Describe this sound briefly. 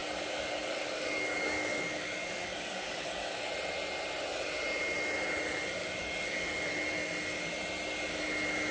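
Handheld hair dryer running steadily on a constant hum, blowing warm air to dry a fresh coat of decoupage sealant on a glass plate.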